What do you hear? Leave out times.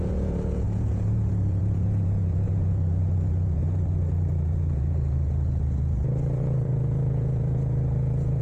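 Yamaha MT-07's 689 cc parallel-twin engine and exhaust running on the road. It rises in pitch again and again as it accelerates, broken by short drops at the gear changes and where the throttle is closed.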